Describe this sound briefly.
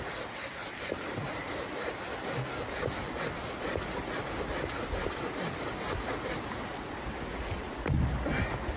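Folding hand saw cutting through a thin wooden log in steady back-and-forth rasping strokes.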